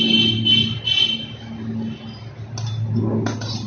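Metal spoon scraping the inside of a wok in about three short strokes, each giving a ringing screech, followed by a few sharp clinks of metal on metal about three seconds in, as boiled taro is tipped out of the pan.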